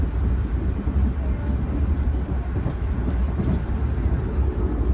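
Steady low rumble of a moving Amtrak passenger train, heard from inside the coach.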